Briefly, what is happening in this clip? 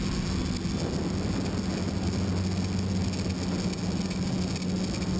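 Multirotor drone's electric motors and propellers buzzing steadily, heard up close from the camera mounted on it.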